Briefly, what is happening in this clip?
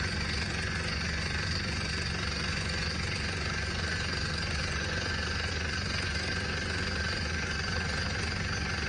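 Truck-mounted DTH borewell rig drilling: the down-the-hole air hammer pounds rapidly and steadily over the running engines and compressor, with compressed air blowing cuttings and dust out of the hole.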